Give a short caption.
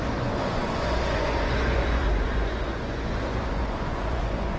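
City street traffic: a steady hum of cars and other vehicles on the road beside the footpath.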